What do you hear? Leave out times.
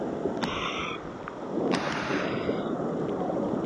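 Steady rushing of a river in flood, fast muddy water running close to the microphone.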